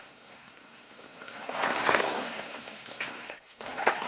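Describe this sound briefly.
Mountain bike tyres crunching over dry leaves and dirt as the bike passes, several times over. Each pass swells and fades, and some break off suddenly.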